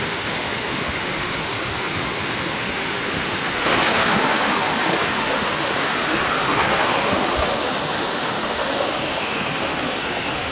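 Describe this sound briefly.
Mountain stream rushing steadily through a rocky, debris-choked valley, with no speech.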